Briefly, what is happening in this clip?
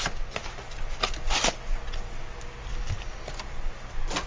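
Trading-card packs and their cardboard box being handled on a table: several short rustling slides and taps, over a steady low hum.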